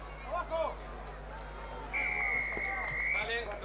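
A referee's whistle sounds one long, steady blast about two seconds in, over voices and shouting from the crowd.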